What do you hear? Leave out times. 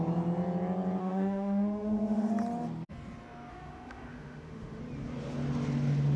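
Hatchbacks racing on a circuit: one car's engine pulls hard.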